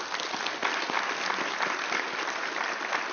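Audience applauding: many hands clapping together, starting right at the beginning and building to a steady level within about half a second.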